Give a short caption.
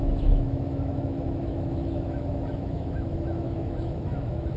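Steady low droning noise with a constant hum.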